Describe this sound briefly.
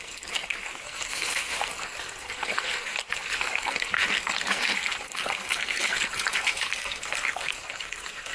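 Water splashing and sloshing as a rubber sluice mat is rinsed and worked over a gold pan in shallow creek water. There are many small sharp splashes over a steady trickle of flowing water.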